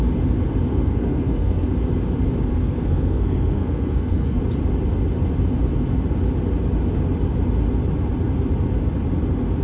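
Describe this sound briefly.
Steady low rumble inside the cabin of an Airbus A321 airliner, the engine and airflow noise heard from a window seat, unbroken and without change.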